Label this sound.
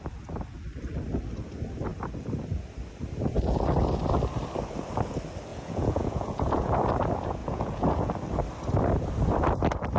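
wind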